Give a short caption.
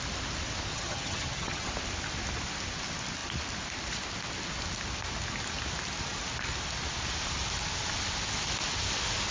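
Steady rain falling on wet pavement and parked cars.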